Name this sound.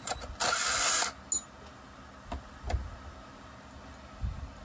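cordless drill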